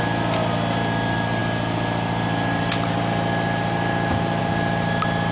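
A fishing boat's engine running steadily, an even mechanical hum, with a couple of faint clicks.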